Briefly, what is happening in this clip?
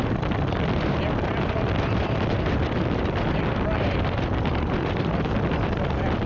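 Harley-Davidson motorcycle engine running steadily under way, with wind buffeting the microphone.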